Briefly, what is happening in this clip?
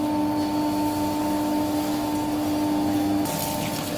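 Commercial stainless-steel dough mixer running, its hook kneading flour and water into dough around the bowl's central post, with a steady motor hum.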